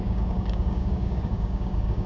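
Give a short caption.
Twin-turbo big-block Chevrolet V8 heard from inside the drag car's cabin.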